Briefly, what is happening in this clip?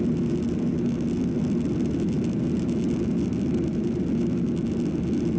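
Steady, low engine and air noise of a Boeing 737-800 airliner heard inside the cabin, from its CFM56-7B turbofan engines and the airflow over the fuselage.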